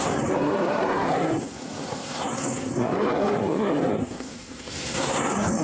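Skis carving turns on snow: a rushing scrape of the edges that swells and fades with each turn, three times.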